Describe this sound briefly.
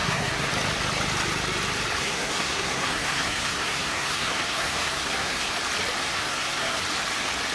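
Water swirling steadily in a whirlpool vortex, a continuous rushing noise.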